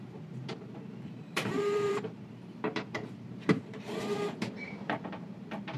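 DeWalt cordless electric screwdriver whirring in two short bursts, about two seconds apart, backing out the bolts that hold a steel table-saw top to its side casing. Sharp clicks and knocks of the tool and metal come between the bursts.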